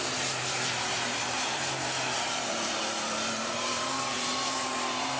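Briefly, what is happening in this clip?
Unlimited super stock pulling tractor's turbocharged diesel engine running flat out under the load of the weight sled.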